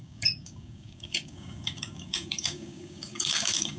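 Light metallic clicks and taps of small tools on a laptop motherboard, scattered, with a quick cluster of them about three and a half seconds in.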